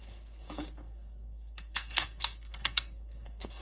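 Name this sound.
air rifle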